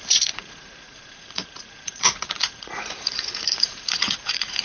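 Light plastic clicks and taps of a motorcycle key fob's case and circuit-board insert being handled, with a new CR2032 coin cell just seated in its holder. A few sharp clicks come singly, then a quicker run of small taps near the end.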